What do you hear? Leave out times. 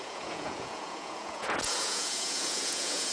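Small LEGO NXT electric motors whirring.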